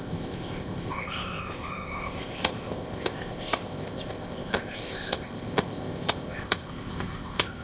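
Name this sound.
hoe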